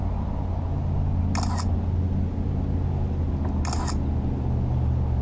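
Camera shutter sound clicking three times, about two seconds apart, each a quick double click, as photos of a caught bass are taken.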